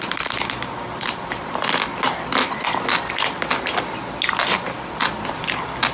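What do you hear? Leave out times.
Close-miked biting and chewing of a nut-studded chocolate-coated ice cream bar dipped in Nutella: the hard chocolate shell crackles in many sharp snaps between wet chewing.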